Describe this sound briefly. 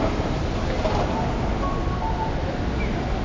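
A passing train droning by.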